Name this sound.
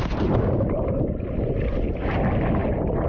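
water splash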